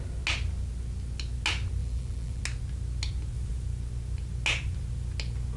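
Hand crimping tool clicking as it squeezes a crimp connector onto alarm wiring: a string of sharp, irregular clicks, three of them louder, about half a second, a second and three-quarters, and nearly five seconds in.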